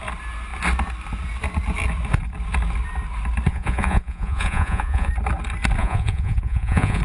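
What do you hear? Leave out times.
Wind buffeting a small camera microphone mounted on a hang glider: a steady low rumble with frequent knocks and crackles.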